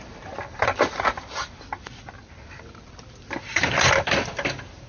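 Scattered rustling and small knocks of handling, a few about a second in and a louder cluster about four seconds in.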